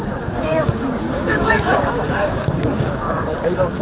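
A football kicked hard once in a free kick: a single sharp thump about two-thirds of the way in, over distant voices of players and onlookers.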